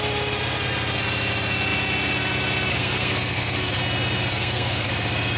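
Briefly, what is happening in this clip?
Bolens QT16 tractor engine running steadily just after a cold start, with the choke still on, heard from inside the tractor's cab.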